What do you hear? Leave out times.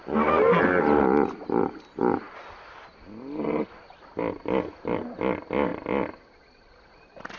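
Hippopotamus calling: loud, deep grunting honks.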